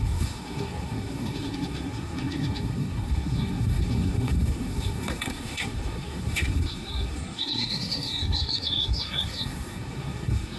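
A small bird twittering in a quick run of high chirps in the second half, over an uneven low rumble, with a few sharp clicks around the middle.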